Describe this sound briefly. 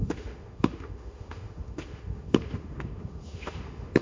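A ball being hit against a wall in a steady rally.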